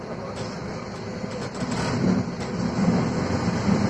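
Cabin noise of a Volvo 7000A articulated city bus under way: a steady low engine and road rumble that grows louder about halfway through, with a few light rattles from the body.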